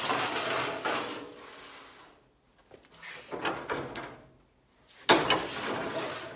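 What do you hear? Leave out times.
Galvanized sheet-metal duct panel being worked through a cross-breaking machine: rattling, scraping sheet-metal noise in four passes with short pauses between them. The cross break puts a stiffening X in the panel so it won't pop or ping.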